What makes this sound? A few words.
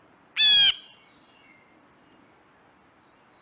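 blue jay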